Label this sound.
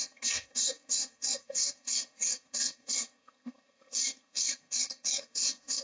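spray paint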